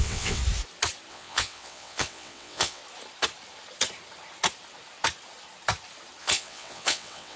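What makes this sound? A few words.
bamboo striking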